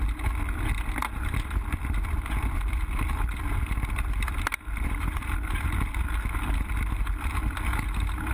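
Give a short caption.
Mountain bike riding over a dirt trail: a steady rumble of wind on the microphone and tyres rolling on dirt, with a few sharp knocks and rattles from the bike over bumps.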